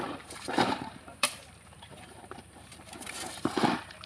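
A spade scraping and digging into loose gravel twice, with a couple of sharp knocks of stone and metal.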